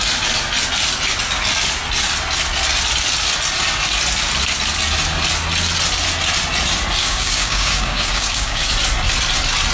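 Pressure washer spraying water onto a foam-covered SUV: a dense, fluttering hiss of spray over the low, steady hum of the washer's motor and pump.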